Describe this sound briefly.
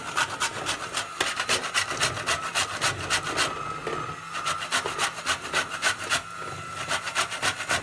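Whole nutmeg being grated on a metal box grater.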